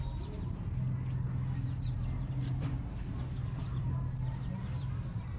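A steady low hum with faint clucking bird calls over it and a light click a little before the three-second mark.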